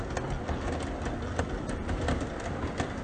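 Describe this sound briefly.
O-scale two-rail model R-42 subway train running on its track: a steady rumble with frequent sharp clicks, growing a little louder as it comes past.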